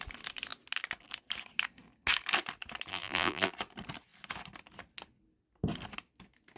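Foil wrapper of an Upper Deck hockey card pack crinkling and tearing as the pack is opened by hand: a dense run of crackles for about five and a half seconds, then one short burst again a little later.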